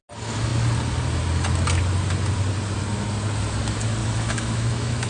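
Steady low hum with a hiss over it, starting after a brief silent cut about a third of half a second in, with a few faint clicks.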